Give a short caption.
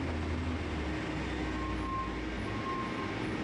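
Loud, steady mechanical rumble of city street noise with a constant hum.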